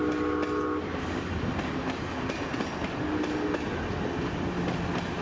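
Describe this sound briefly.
Amtrak Silver Star passenger train rolling past a grade crossing: a steady rumble with rapid clickety-clack of the wheels over the rail joints.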